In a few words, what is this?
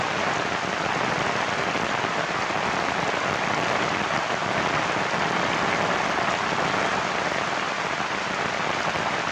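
rain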